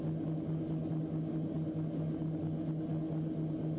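Let L-410 UVP-E20's twin turboprop engines and propellers heard inside the cockpit on final approach: a loud, steady low drone with an even throb about three times a second.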